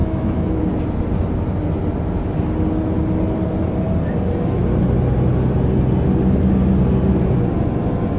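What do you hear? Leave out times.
Bus engine and running noise heard from inside the passenger cabin: a steady rumble with engine tones that rise and fall as the bus pulls through traffic.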